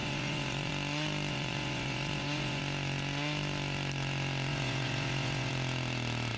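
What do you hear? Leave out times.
A 120 cc Stihl chainsaw with a 36-inch bar and ripping chain runs at high revs, ripping lengthwise through a large white oak log.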